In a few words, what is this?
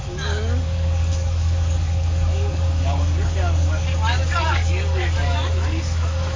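school bus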